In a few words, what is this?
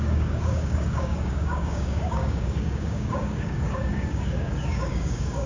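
animal calls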